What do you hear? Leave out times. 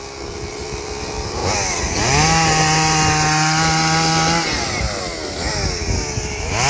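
Two-stroke Stihl chainsaw cutting brush, revved up and let fall back again and again, its pitch rising and dropping with each cut.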